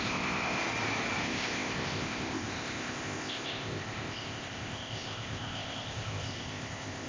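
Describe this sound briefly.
Road traffic: a steady hum of motorcycles and cars passing on a wide multi-lane road.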